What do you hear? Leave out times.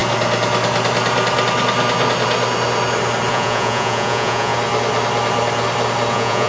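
1940s English Mutoscope crane arcade machine running: a steady motor hum with a fast, fine ticking from its mechanism.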